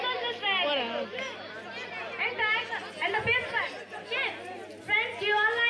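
Children's voices talking and chattering over one another.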